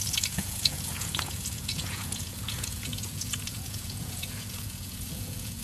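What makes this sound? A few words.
frying food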